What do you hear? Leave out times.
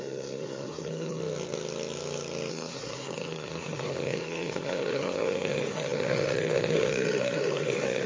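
Twin-cylinder engine of a 25 hp class pulling garden tractor running hard and steady under load as it drags a weight-transfer sled.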